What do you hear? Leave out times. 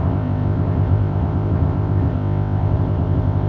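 Outboard boat motor running at a steady speed, a constant hum that holds one pitch throughout.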